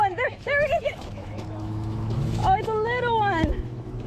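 Excited shouting from a person urging on dogs during a rat chase, with a long, high-pitched call about three seconds in, over the steady low hum of a vehicle engine.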